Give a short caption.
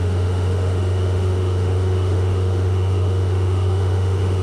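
BMW K1100LT's inline four-cylinder engine running steadily under way, its pitch changing in steps a few times as the revs change.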